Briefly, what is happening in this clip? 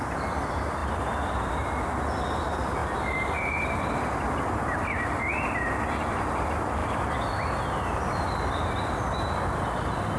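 Birds chirping now and then in short calls and little pitch glides, over a faint, steady outdoor background noise.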